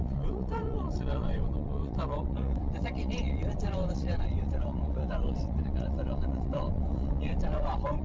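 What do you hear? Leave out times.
Steady low rumble of a car driving, heard from inside the cabin, under two men's talk and laughter.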